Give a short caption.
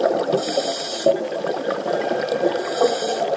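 Underwater breathing of a scuba diver through a regulator.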